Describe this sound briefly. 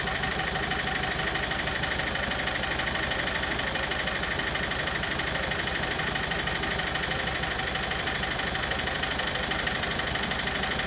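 Railway level-crossing warning bells ringing continuously in fast, even strokes while the crossing is closed, over a car engine idling.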